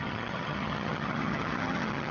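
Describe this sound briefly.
Distant road traffic.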